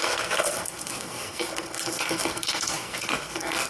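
Light handling noise: scattered small clicks and rustles as a LiPo battery pack and ESC wires are pushed into a foam model airplane's fuselage.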